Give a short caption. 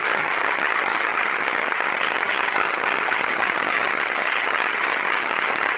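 Audience applauding.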